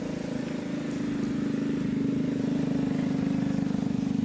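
A motor engine running steadily with a fast, even throb, getting a little louder about two seconds in.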